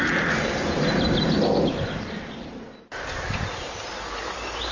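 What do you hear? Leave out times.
Outdoor birds calling.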